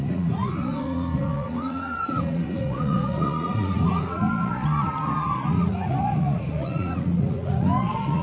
Parade - Parade 2010
Impression of the Parade, a anual 10 day theatre festival.
Zoom H2 recorder
12 July, 23:32